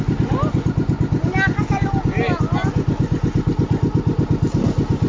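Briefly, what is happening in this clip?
Outrigger boat's engine running steadily under way, with a fast, even chugging beat.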